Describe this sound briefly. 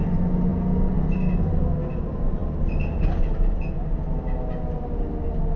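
Heuliez Access'Bus GX 127 city bus engine idling steadily while the bus stands at a stop, heard from right behind its rear.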